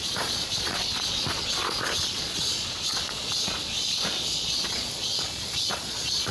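Cicadas singing in a steady high-pitched chorus that pulses several times a second. Footsteps on a dirt and rock trail land about twice a second beneath it.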